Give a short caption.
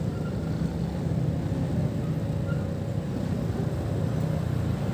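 Motorcycle on the move, its engine running under steady road and wind noise on a handheld phone's microphone.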